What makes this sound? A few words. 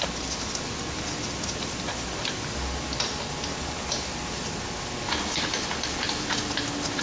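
hand tool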